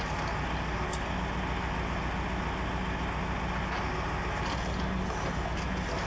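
Truck engine running steadily to power a hydraulic loader crane. There are a few sharp cracks as the crane's grab squeezes and lifts a crushed car body.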